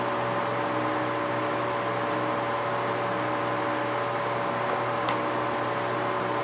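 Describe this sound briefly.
Steady mechanical hum of a fan or similar machine running in a small workshop.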